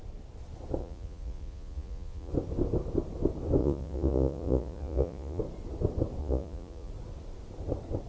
Chapel Fields, Helperthorpe, Malton, UK - distant firework display ...
distant firework display ... with slightly closer tawny owl calling ... xlr SASS on tripod to Zoom F6 ... all sorts of background noise ...